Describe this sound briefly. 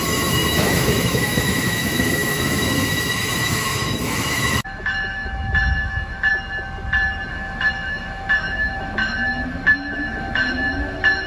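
Amtrak stainless-steel coaches rolling past with a steady wheel squeal.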